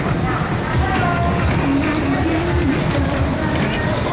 Emei St., Wanhua Dist., Taipei City - SoundWalk
Taipei City, Taiwan, 31 October 2012